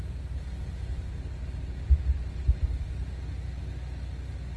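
Excavator's diesel engine running steadily in the background, a low rumble, with a few dull low thumps a little over two seconds in.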